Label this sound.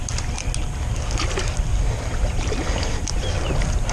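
fishing reel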